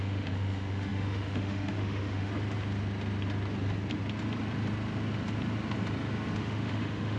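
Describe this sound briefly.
A vehicle driving steadily: a constant low engine drone with road and tyre noise, broken by occasional faint sharp ticks.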